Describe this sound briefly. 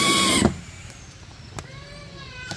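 A small electric motor, such as a hand drill, whirring with a steady whine in short runs.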